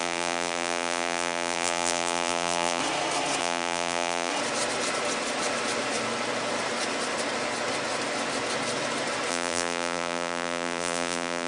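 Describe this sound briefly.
Paintbrush scrubbing paint onto bare plywood.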